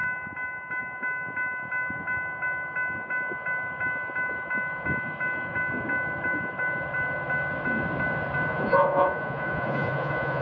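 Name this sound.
crossing bell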